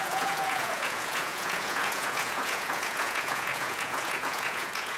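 Crowd applauding: dense, steady clapping from a large audience.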